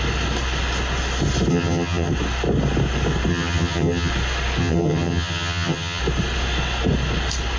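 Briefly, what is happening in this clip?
Steady low outdoor city hum.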